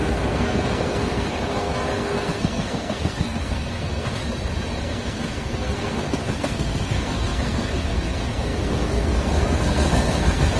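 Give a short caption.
Norfolk Southern freight train: the locomotive's rumble grows as it approaches.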